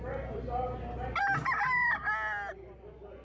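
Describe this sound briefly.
Chickens clucking in a busy run of short calls.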